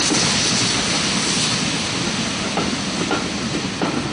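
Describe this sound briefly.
Steam locomotive hauling a train out of a tunnel.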